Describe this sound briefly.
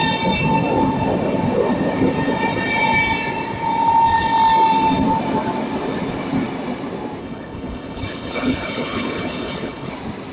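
PKP Intercity Pendolino (ED250) electric train rolling past along the platform.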